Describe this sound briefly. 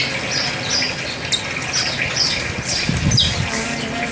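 Young curió (chestnut-bellied seed finch), a six-month-old male still in brown juvenile plumage, singing in his cage: a loose string of short, high chirping notes.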